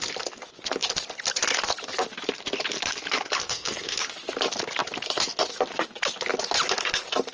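Heavy felt paper (30-weight roofing felt) crinkling and crackling as it is unrolled and bent around a fireplace base, with many sharp clicks.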